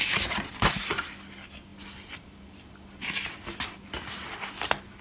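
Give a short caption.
Stiff picture postcards shuffled and slid off a stack by hand.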